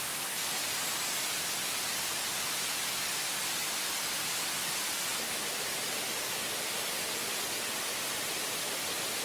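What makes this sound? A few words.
falling water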